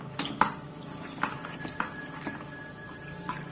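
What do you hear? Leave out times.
PVC water pipe dipped into a plastic basin of water to cool and set a freshly heat-formed joint.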